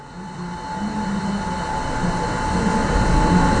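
Victor 6" x 18" surface grinder running, a steady machine hum with a held whining tone, growing louder over the first two seconds.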